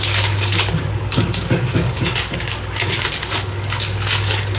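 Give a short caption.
Dry papery garlic skins crackling and clicking in quick irregular runs as garlic bulbs are broken apart and peeled by hand, over a steady low hum.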